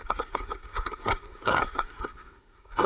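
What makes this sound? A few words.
handling noise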